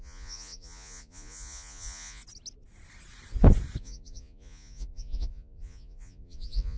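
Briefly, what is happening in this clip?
Flycatcher nestlings begging in the nest: bouts of thin, high-pitched chittering, starting and stopping several times. About four loud thumps stand out over the calls.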